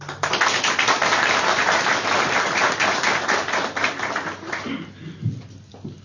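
Audience applauding, dying away about four and a half seconds in, followed by a few soft low thumps.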